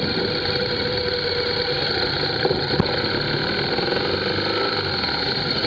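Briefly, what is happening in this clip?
Vehicle engine running steadily as the vehicle drives along, heard from a camera mounted on it.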